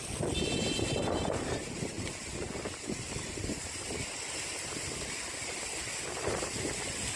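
Wind buffeting the microphone, a rumbling rush with gusts loudest about a half to one and a half seconds in. A brief high tone sounds about half a second in.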